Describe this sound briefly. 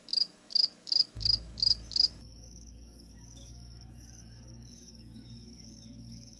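Insects chirping in a steady, pulsing high trill.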